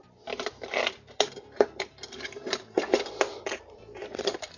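Clicks, taps and clatter of a plastic toy duck's shell and battery compartment being handled, a quick series of sharp knocks.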